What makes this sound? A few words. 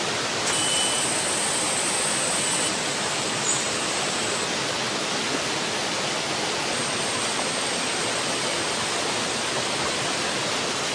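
stream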